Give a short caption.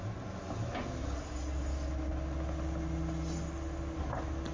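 Doosan hydraulic excavator's diesel engine running under hydraulic load, its pitch rising and falling as the arm and bucket work.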